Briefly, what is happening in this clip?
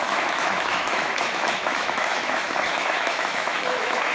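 Audience applauding, a dense and steady clapping that runs without a break.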